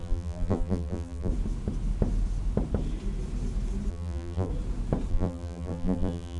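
Marker pen writing on a whiteboard: a string of irregular short ticks and scrapes as the tip strokes out letters.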